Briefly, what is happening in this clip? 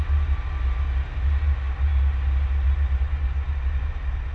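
Steady low rumble of a Scania truck driving slowly, mixed with wind buffeting the camera on its cab roof.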